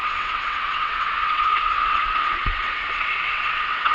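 2008 Honda Nighthawk 250 idling, heard faintly as a steady hum, with one low thump of wind on the microphone about two and a half seconds in.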